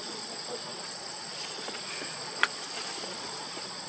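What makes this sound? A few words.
insects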